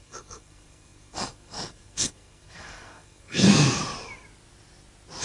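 Performers' breath sounds: a few short puffs, then two longer, louder gasping breaths about three and five seconds in, as a frozen character is brought back to life.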